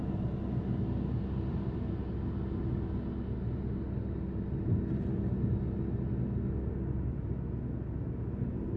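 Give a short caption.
Car engine and road noise heard from inside the cabin while driving: a steady low rumble, with the engine's pitch rising and falling as the speed changes.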